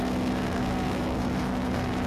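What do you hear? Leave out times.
Kawasaki Ninja parallel-twin motorcycle engine under way, its pitch climbing slowly.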